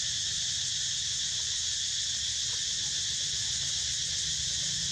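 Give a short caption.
Steady, unbroken chorus of high-pitched insects, with a low rumble underneath.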